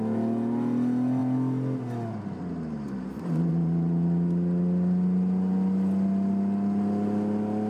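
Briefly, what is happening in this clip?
1993 Mitsubishi 3000GT's naturally aspirated 3.0-litre V6 accelerating hard through an unbaffled, catless dual-pipe catback exhaust, heard from inside the car.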